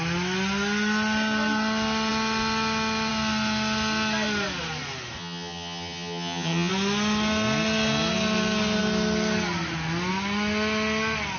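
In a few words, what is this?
chainsaw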